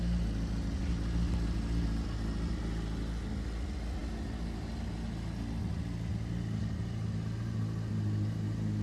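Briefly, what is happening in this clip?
A 2003 Honda CBR600RR's inline-four engine idles steadily through an aftermarket Akrapovic exhaust.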